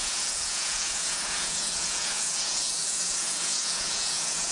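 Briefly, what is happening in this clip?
Steam blowing off from a standing industrial tank steam locomotive, most likely its safety valves lifting.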